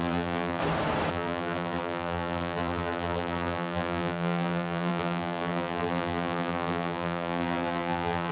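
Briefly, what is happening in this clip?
Steady hum and rush of refrigeration machinery, the cold store's fans and cooling units running, with a constant low drone under an even airy noise.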